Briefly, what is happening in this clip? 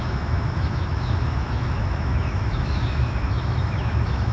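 Outdoor background: a steady low rumble with short, faint high chirps scattered through it and a faint steady high tone.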